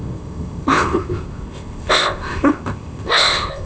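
A woman laughing in three short, high-pitched bursts about a second apart, set off by her bare foot being tickled on the sole.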